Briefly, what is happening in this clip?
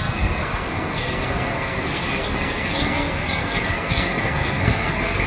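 Outdoor background noise with birds chirping many times over a steady low rumble, and a few brief low knocks.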